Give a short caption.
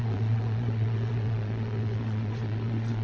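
Steady low electric hum, like a fan motor running.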